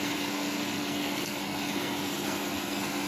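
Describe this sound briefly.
PET bottle recycling line running: electric-motor-driven conveyors and machinery giving a steady machine drone with one constant pitch.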